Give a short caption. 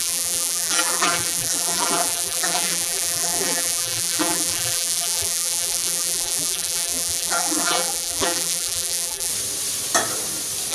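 Boiled noodles sizzling as they fry in oil in a wok. A spatula stirs and tosses them, scraping and knocking against the pan now and then.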